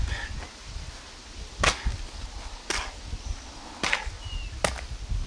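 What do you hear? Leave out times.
Shin and foot kicks landing on a tree trunk.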